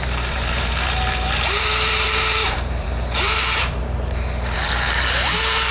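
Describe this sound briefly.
DeWalt DCF682 8V Max gyroscopic cordless screwdriver running unloaded in short spurts, each one starting with a quick rise in pitch and settling into a steady whine.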